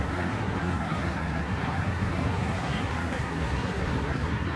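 Steady road traffic: a constant low rumble of passing vehicles under an even hiss, with no single vehicle standing out.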